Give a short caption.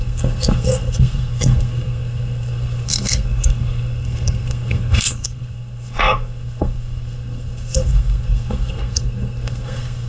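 Scattered light clicks, taps and rubbing of a hex driver and small plastic parts as an RC crawler's front axle is unscrewed and taken apart on a wooden bench.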